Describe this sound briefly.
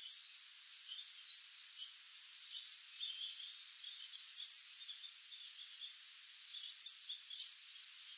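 Small songbirds chirping.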